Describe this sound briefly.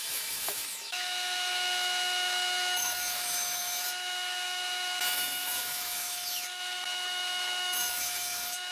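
Woodworking tools in turn.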